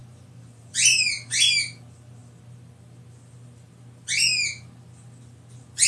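A bird calling: four short calls that rise then drop in pitch, two close together about a second in, then two single calls a few seconds apart.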